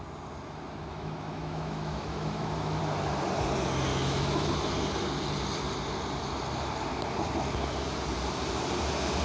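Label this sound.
engine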